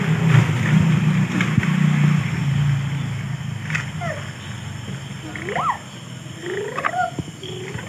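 Coconut shells burning in an open stone hearth, with a few sharp crackles. A low steady hum fades out about two and a half seconds in, and a few short rising-and-falling calls come in the second half.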